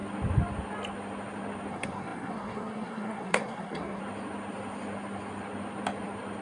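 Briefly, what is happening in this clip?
A metal fork clicking against a ceramic plate while noodles are gathered.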